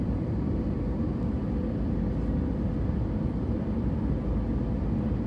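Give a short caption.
Airbus A320ceo cabin noise on descent: a steady low rush of engine and airflow with a steady hum on top, heard from inside the cabin beside the engine.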